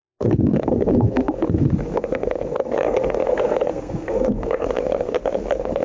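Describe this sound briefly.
Muffled underwater sound picked up by a submerged camera: water gurgling and crackling against the housing.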